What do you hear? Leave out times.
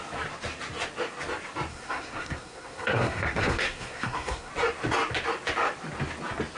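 A young American Akita panting, with many short taps and knocks around it.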